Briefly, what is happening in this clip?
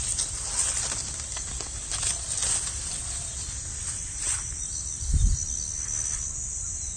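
Grass blades and leafy stalks brushing and rustling against the phone as it pushes through dense vegetation, in repeated short swishes, over a steady high insect drone.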